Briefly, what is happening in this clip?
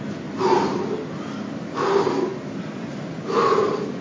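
A man breathing hard from shadowboxing footwork.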